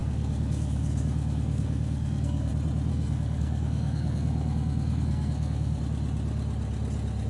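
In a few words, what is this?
engine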